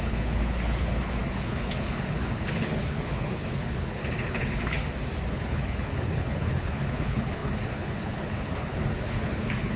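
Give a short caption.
Volvo D8K 350 hp inline-six diesel and Voith DIWA.6 automatic driveline of an articulated city bus, heard from inside the passenger cabin as a steady low drone while the bus drives along, with road noise mixed in.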